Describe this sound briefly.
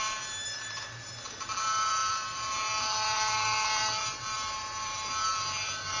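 BugHunter Professional BH-03 bug detector sounding its buzzing alarm tone as it picks up a radio signal.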